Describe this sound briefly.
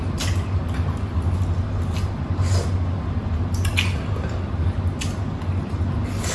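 Wet chewing, slurping and lip-smacking of people eating soupy beef shank and vegetables by hand, heard as irregular short smacks and clicks. A steady low hum runs underneath.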